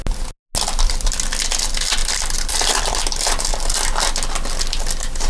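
Foil wrapper of a Topps Chrome baseball card pack being torn open and crinkled by hand. The crackle sets in properly about half a second in and keeps going as a dense run of small crinkly clicks.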